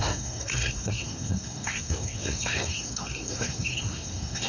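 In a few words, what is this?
goat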